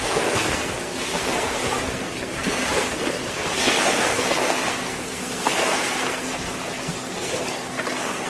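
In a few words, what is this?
waves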